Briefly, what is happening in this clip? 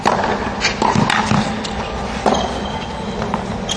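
Tennis ball popping off rackets and bouncing on a hard court during a rally.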